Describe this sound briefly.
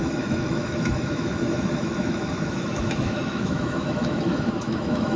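Boeing 737-700's CFM56 jet engines heard from inside the cabin while the airliner taxis: a loud, steady rumble with several steady whining tones over it.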